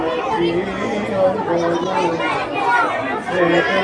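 Several people's voices overlapping without clear words.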